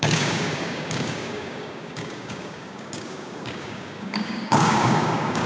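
Volleyball struck hard twice, about four and a half seconds apart, each sharp smack ringing on in the echo of a large gym, with a few light taps and shoe sounds in between.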